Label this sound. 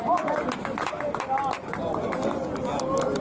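crowd voices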